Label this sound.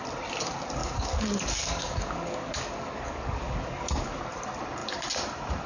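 tapping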